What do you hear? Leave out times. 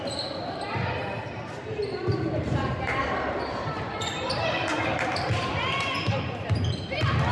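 A basketball bouncing on a hardwood gym floor during play, repeated sharp bounces in the echo of a large gym, with indistinct shouting from players and spectators.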